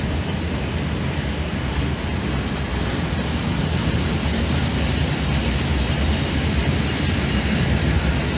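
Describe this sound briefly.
Long freight train of open coal wagons rolling past, a steady noise of steel wheels running on the rails.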